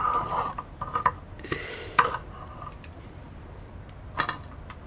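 Metal utensils clinking and scraping against pots and dishes in a few separate strokes, the sharpest a little past two seconds in, then a quieter stretch broken by one more clatter near the end.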